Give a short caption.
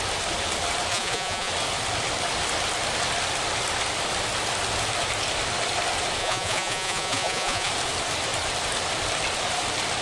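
Steady rain falling: an even hiss with scattered light ticks of drops.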